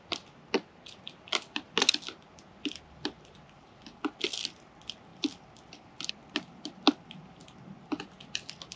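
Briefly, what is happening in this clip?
Young sparrows pecking and cracking seed at a feeding spot: a steady scatter of sharp irregular clicks and taps, with a few short rustling flurries. No calls.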